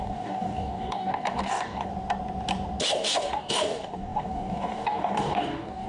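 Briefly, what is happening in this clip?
Tool change on a CNC milling machine: a tool holder with a quarter-inch end mill clinks and knocks against the spindle as it is fitted by hand. It comes in several short groups of metal clicks.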